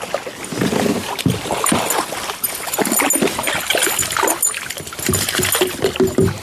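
A hooked bass thrashing and splashing at the surface beside a plastic kayak as it is reeled in and grabbed by the lip, with irregular splashes and knocks against the boat.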